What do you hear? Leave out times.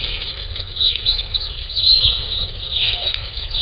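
Wild turkey poults peeping continuously in dense, high-pitched chirps.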